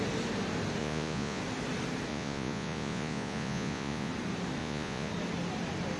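Steady city street noise: a constant wash of traffic and a busy pavement.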